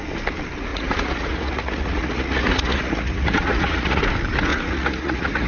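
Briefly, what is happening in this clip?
Mountain bike rolling down a dirt trail: steady tyre noise over dirt and gravel with a low rumble and scattered small clicks and rattles.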